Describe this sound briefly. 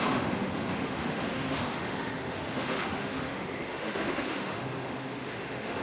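Loaded double-stack intermodal well cars rolling past: a steady rumble of steel wheels on rail, with recurring clacks and a thin, high-pitched wheel squeal.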